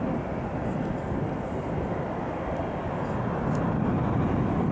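Twin turbofan engines of a Cessna Citation XLS+ business jet running as it rolls and turns on the runway, a steady jet hiss that grows louder about three and a half seconds in.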